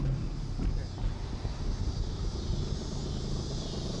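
Road noise from a moving car with the window open: wind rumbling on the microphone and a steady tyre hiss. An engine hum drops away just after the start.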